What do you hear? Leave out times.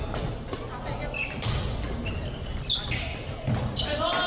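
Echoing badminton-hall sound: short sharp knocks of rackets hitting shuttlecocks and shoes on the wooden court from several games, with players' voices.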